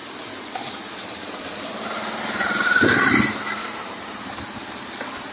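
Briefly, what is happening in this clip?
Steady rain falling, heard as a continuous even hiss.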